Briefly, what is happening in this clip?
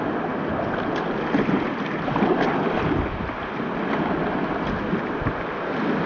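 Whitewater rushing and churning around a kayak, with paddle strokes splashing and wind buffeting the microphone.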